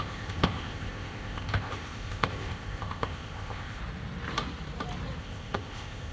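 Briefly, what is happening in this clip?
Wooden spatula stirring chicken wings in a metal wok, knocking and scraping against the pan at irregular moments over a steady hiss and low hum from the cooking.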